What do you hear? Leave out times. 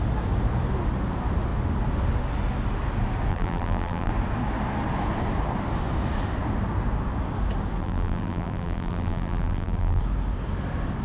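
Road traffic on a busy multi-lane city street: cars and buses running past in a steady rumble.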